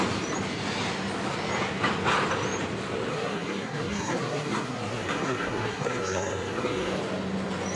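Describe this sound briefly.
Freight train of tank cars rolling past close by: steady wheel-on-rail rumble and clatter, with a few sharper knocks.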